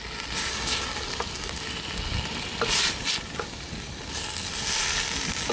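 Wooden spoon stirring soup in a stainless steel pot over a charcoal fire, with short scrapes and knocks against the pot, the loudest about three seconds in, over a steady sizzle.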